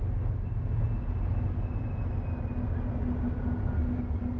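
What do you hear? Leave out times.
Diesel freight locomotive's air horn sounding a chord in several blasts.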